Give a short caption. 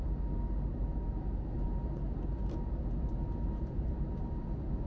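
Steady in-flight cabin noise of an Airbus A321neo airliner: a deep, even rumble of engines and airflow with a thin steady whine above it.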